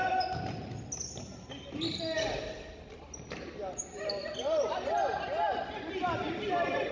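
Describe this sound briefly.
A basketball being dribbled and bouncing on a hardwood gym floor, a string of short knocks, with players' and spectators' voices shouting and echoing in the large gym.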